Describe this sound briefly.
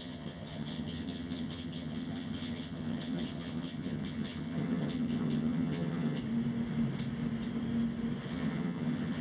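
A moving freight train heard from the open end platform of a covered hopper car: steel wheels clattering over the rails and the cars rattling.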